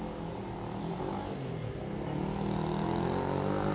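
A motor vehicle's engine running, growing steadily louder as it comes closer, its pitch drifting slightly.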